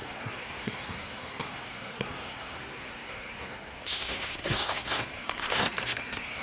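Handling noise on a phone's microphone: loud scraping and crackling as the phone is touched and adjusted, starting a little past midway and going on in shorter crackles for about two seconds, over a low steady hiss.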